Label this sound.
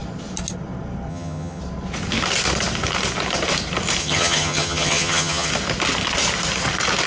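paper bag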